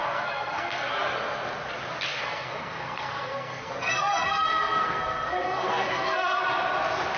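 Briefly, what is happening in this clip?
Ice hockey play echoing in a large, mostly empty rink: players' and onlookers' voices calling out, with scattered knocks of sticks and puck against the boards.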